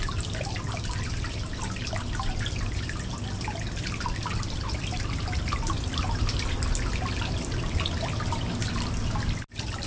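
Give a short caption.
Wooden spatula stirring thick cake batter in a ceramic bowl: soft, irregular wet clicks and light scrapes.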